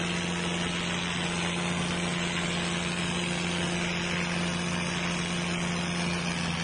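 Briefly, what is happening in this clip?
Diesel tractor engine running at steady revs, a constant loud drone from the 55 hp tractors in a tochan tug-of-war pull.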